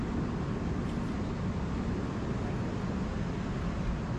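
Steady, even noise of a railway station platform, with no single sound standing out.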